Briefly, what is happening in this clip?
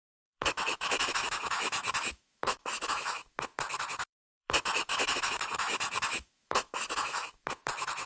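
Pen writing strokes.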